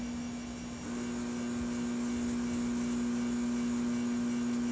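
Autool LM706 refrigerant filling machine humming steadily in its supplying mode without ever getting going, which the owner takes for a machine that does not work. The hum softens for about a second near the start, then comes back.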